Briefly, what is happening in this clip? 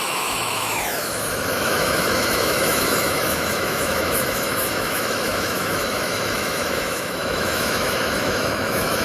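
Gas torch flame rushing steadily into a crucible while melting silver.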